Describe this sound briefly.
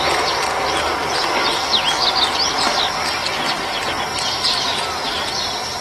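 Small birds chirping over and over, above a faint distant rumble that fades and swells again: the Tango Explorer diesel railcar still out of sight up the line, its sound echoing ahead of its arrival.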